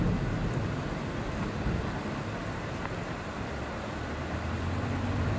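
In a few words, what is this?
thunder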